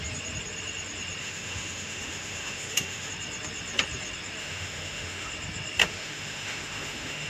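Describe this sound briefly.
Crickets chirping steadily in a dense, even chorus, with occasional short sharp clicks.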